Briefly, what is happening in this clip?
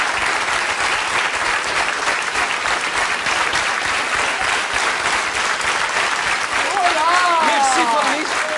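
Studio audience applauding steadily.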